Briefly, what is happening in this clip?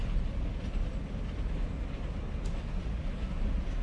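The tail end of a freight train's hopper cars rolling past and fading away down the line, over a steady low rumble of wind on the microphone.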